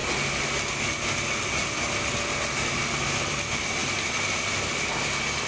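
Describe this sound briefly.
Sawmill machinery running steadily, a continuous electric motor and belt-drive hum with a steady high whine.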